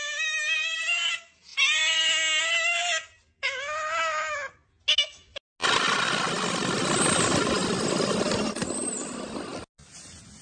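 Four drawn-out, wavering high-pitched animal calls, each about a second long or shorter, with short gaps between them. About five and a half seconds in, a loud steady rushing noise takes over; it fades a little and cuts off suddenly about four seconds later.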